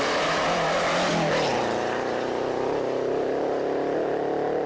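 Small hatchback rally car's engine running hard at high revs as the car drives flat out up a special stage and passes close by. The pitch drops about one and a half seconds in, then holds steady.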